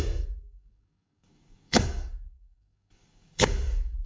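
Three air rifle shots fired into a block of ballistic gel. Each is a sharp report followed by a brief low rumble. The first comes as the sound opens, the next about two seconds later, and the last about a second and a half after that.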